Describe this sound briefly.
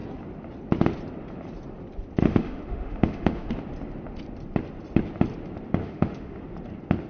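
Distant fireworks shells bursting: a string of sharp booms and cracks at irregular intervals.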